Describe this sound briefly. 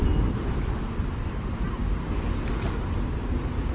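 Steady rushing of a fast mountain stream, with wind buffeting the microphone.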